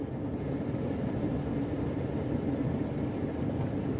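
Steady in-cabin rumble of a minivan driving slowly: engine and tyre noise on wet pavement, with an even hum throughout.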